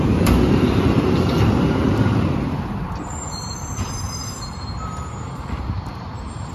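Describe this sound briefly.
Diesel rear-loader garbage truck running down the street.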